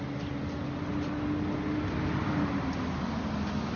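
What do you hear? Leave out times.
Engine and road noise of an approaching motor vehicle, growing steadily louder.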